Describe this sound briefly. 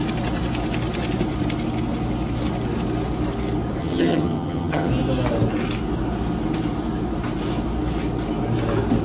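Stovetop cooking: food being stirred in a pot over a steady low hum.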